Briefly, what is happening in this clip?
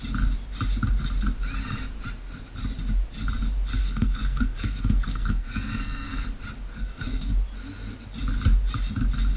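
LEGO Mindstorms NXT robot's servo motors whirring in repeated short runs.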